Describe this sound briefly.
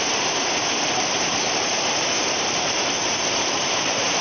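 Heavy monsoon rain pouring steadily onto flooded, muddy ground and foliage, an even unbroken hiss.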